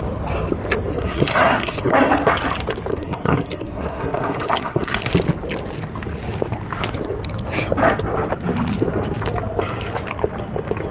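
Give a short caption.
Someone eating instant noodles by hand: wet chewing and fingers gathering noodles off steel plates, with scattered small clicks and knocks.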